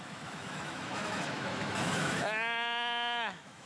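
Loud pachislot-hall noise and slot machine sounds, then about two and a half seconds in a man's drawn-out groan, "uuuun…", held for about a second and sagging at the end, as the machine's AT bonus run ends at a total of 124 medals.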